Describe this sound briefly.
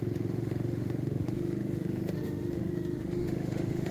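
Motorcycle engine running steadily under way.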